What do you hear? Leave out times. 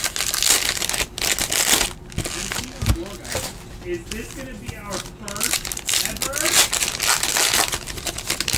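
Shiny foil trading-card pack wrappers crinkling in repeated irregular bursts as packs are pulled open by hand.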